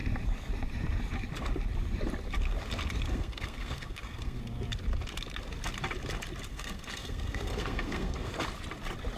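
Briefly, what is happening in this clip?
Rustling and clicking of plastic soft-bait packets and a plastic tackle box being handled in a jet ski's storage bin: many short clicks and crinkles over a steady low rumble of wind on the microphone and water against the hull.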